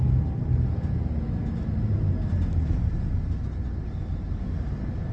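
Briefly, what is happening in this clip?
Scania K230UB bus's five-cylinder diesel engine heard from inside the rear of the bus.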